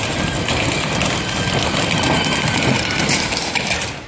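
Children's electric ride-on toy quad driving over stone paving: the hum of its electric motor with the clatter of its plastic wheels over the stones. It is loudest as it passes close, then falls away sharply near the end.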